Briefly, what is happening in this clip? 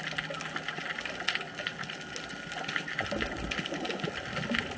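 Underwater kelp-forest ambience picked up by the camera: a steady crackle of countless tiny clicks.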